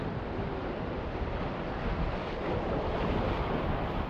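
Sea waves surging and breaking against the rocks of a jetty, with wind buffeting the microphone.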